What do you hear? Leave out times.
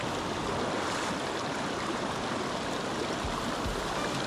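Shallow rocky stream running over and between stones: a steady rush and ripple of water.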